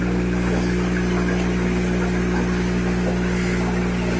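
Aquarium air pump humming steadily, with a soft hiss of air bubbling up through the tank water.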